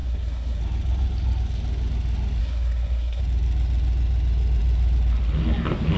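Mercedes-Benz G-Class engine running with a low, steady rumble that grows slowly louder, rising further about five and a half seconds in.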